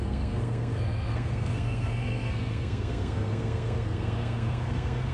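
Off-road vehicle engine running steadily at low revs, close to the microphone, with no revving.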